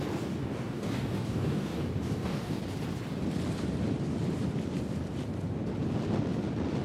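Wind buffeting the microphone: a loud, steady, deep rushing noise.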